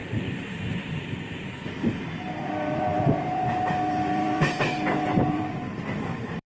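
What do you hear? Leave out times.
Passenger train running, heard from inside a carriage: a steady rumble with rail clicks.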